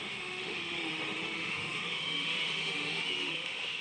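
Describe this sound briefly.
JCB backhoe loader's diesel engine running as the machine drives with its empty front bucket, the engine note wavering up and down.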